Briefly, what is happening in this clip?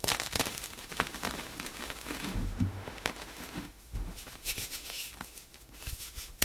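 Flaky dyed gym chalk being crushed: a dense, irregular crackling and crunching with sharp snaps scattered throughout.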